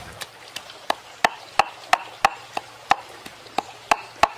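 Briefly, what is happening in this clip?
Wooden pestle pounding chilies, garlic and salt in a clay mortar.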